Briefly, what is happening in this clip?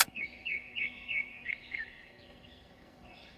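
Birds chirping in quick runs of high notes.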